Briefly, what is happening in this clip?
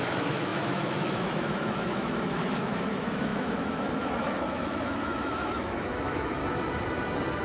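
Jet engines of the Frecce Tricolori's formation of Aermacchi MB-339 jet trainers passing overhead.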